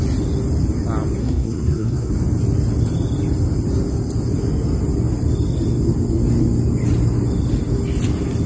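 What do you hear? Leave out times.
Outdoor ambience.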